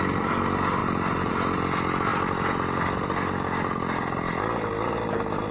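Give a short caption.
Gas two-stroke engine of a 1/5-scale RC monster truck running at high revs as the truck drives off, fading as it moves away.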